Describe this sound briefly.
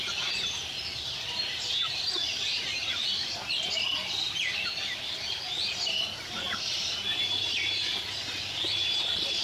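Small birds chirping in the background: many short high calls overlapping throughout.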